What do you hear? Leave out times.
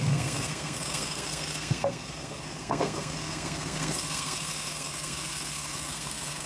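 Homemade band sawmill running steadily, its stationary engine driving the band blade as it rips a teak log lengthwise.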